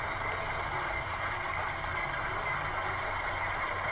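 Pickup truck engine running steadily while the truck sits bogged in deep mud.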